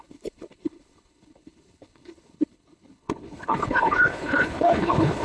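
A mountain river rushing, which cuts in suddenly about three seconds in after near quiet with a few faint ticks. Short high calls sound over the water.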